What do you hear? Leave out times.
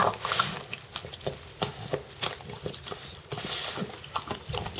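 A small dog gnawing and crunching on a piece of coconut, with a string of short, irregular crunches and clicks.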